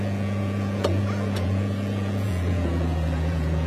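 Hitachi excavator's diesel engine running steadily at idle. Its pitch steps down slightly about two-thirds of the way through, and there is a sharp knock about a second in.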